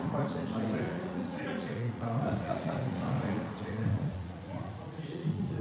white stones cafe - White Stones Cafe - retracing Joe's footsteps around Portland
This was a destination I especially wanted to visit because fellow aporee comrade Joe Stevens made a recording here. I have a personal project that involves recording the sounds of Portland and I sought some guidance in this matter within Joe's catalogue of aporee uploads. I have added in some places of my own on this trip, but Joe's recordings have been a kind of compass, a starting point from which to enter into the sonic textures of the island. Joe was known to many in our community and sadly passed away last year... I like remembering him in the places where he went to make recordings and sitting in the same places where he went. I like to think that he also sat and drank coffee and listened to the tinny little speakers, the boomy acoustics, the traffic outside, the milk frother hissing, the change in the till at White Stones Cafe.